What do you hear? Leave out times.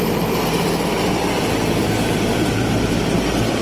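Mil Mi-17 military transport helicopter at take-off power, lifting off and climbing away: loud, steady rotor and turbine noise with a low hum.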